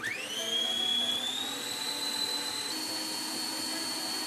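Electric stand mixer beating eggs: the motor spins up with a rising whine, runs steadily, and steps slightly higher in pitch about three seconds in.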